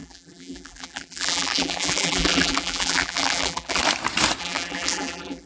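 Wax-paper wrapper of a 1990 Bowman baseball card pack crinkling and tearing as it is peeled open by hand. It starts about a second in and dies down near the end.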